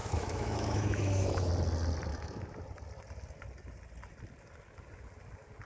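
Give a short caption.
Chevrolet Corvette C7 Grand Sport's 6.2-litre V8 breathing through long-tube headers and an off-road X-pipe, driving past.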